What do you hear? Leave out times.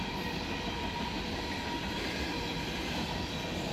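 An empty CSX coal train's hopper cars rolling past, a steady rumble of wheels on rail.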